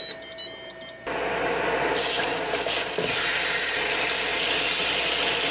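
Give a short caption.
Glass jugs and a spoon clink while liquid is poured and stirred to mix a soy sauce seasoning, with a steady hum in the background.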